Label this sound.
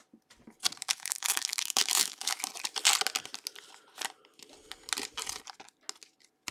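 card pack wrapper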